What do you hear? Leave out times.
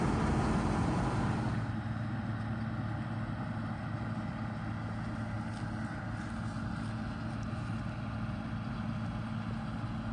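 Combine harvester running while cutting and threshing wheat.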